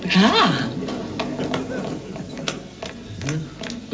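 A metal coin-operated luggage locker being handled: a series of irregular clicks and clacks from its door and lock mechanism.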